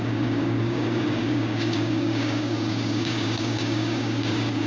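A steady low machine hum, with a few light clicks of a metal spoon against a bowl as food is scooped out, the sharpest about three and a half seconds in.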